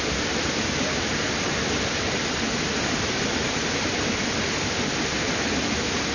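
Steady rush of stream water pouring over rocks.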